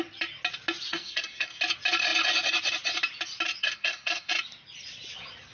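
A rod scraping and chipping at the rim of a hole in an unglazed clay pot in quick strokes, about four or five a second, with a faint ring from the pot. The strokes round and smooth the rim of the hole, and they stop near the end.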